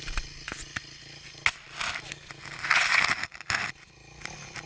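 Knocks and gritty scraping right at a ground-level microphone on a dirt motocross track, with a loud rushing noise about three seconds in. From about four seconds in, a dirt bike's engine note grows steadily louder.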